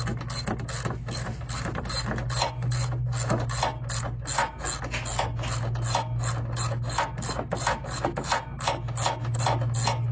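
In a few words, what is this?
ratchet wrench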